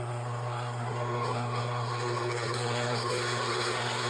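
Benchtop drill press running, its bit cutting into a chromoly steel plate: a steady motor hum under the hiss of the cut, which grows a little louder near the end.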